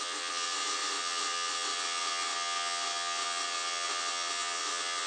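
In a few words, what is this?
jigsaw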